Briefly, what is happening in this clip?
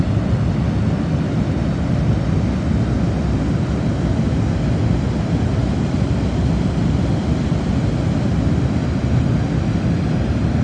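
River water pouring steadily over a weir: a constant, deep rush with no breaks.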